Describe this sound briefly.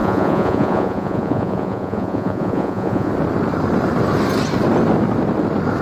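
Wind rushing over the microphone of a riding motorbike, with the bike's running and road noise beneath. The rush swells and eases now and then.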